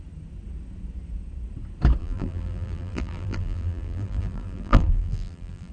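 Double-stack intermodal freight train rolling past, heard from inside a stopped car: a steady low rumble with two heavy thumps about three seconds apart and lighter clicks of the wheels between them. The sound cuts off suddenly near the end.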